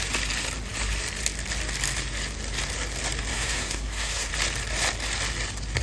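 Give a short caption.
Dry banana leaves crinkling and crackling as they are folded and rolled by hand into a ring, a steady run of many small crackles.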